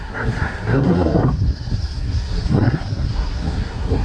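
Wind buffeting the microphone of a handlebar camera on a moving road bicycle, rising in louder gusts about a second in and again near three seconds.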